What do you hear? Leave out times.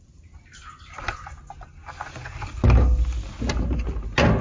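Plastic 5-gallon pail of hydraulic fluid being lifted off the filler and handled on the excavator's deck: irregular knocks and rustling.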